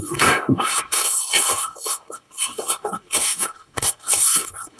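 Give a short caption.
Metal spoon scraping and tapping against a glass mixing bowl as thick batter is spooned into silicone molds.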